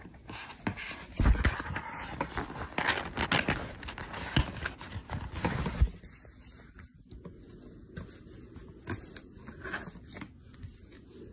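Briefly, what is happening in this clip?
Handling of a cardboard iPod mini box and its plastic-wrapped contents: faint scattered rustling and taps.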